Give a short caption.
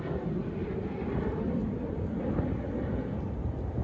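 Jet engine noise from a formation of KAI T-50B jets.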